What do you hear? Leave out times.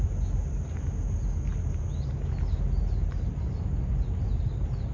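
Outdoor ambience: a steady low rumble under a thin, high, steady insect buzz, with a few short bird chirps and the odd click.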